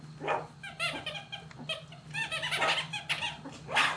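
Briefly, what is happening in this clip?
A litter of corgi puppies yipping and whining almost without pause, many short high-pitched calls overlapping, over a steady low hum.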